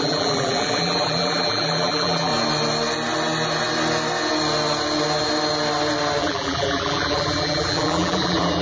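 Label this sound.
drone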